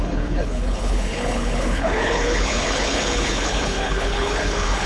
Soundscapes > Urban
hoisting and turning postboat foula harbour
postboat from the island of Foula is hoisted on land
harbour, hoisting, mechanical